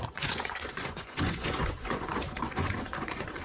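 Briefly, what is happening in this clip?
A plastic document wallet and the paper booklets inside it being handled and opened, making a steady run of crinkling, rustling and small clicks.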